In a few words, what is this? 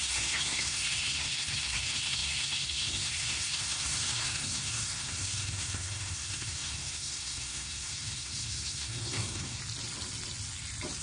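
frying fish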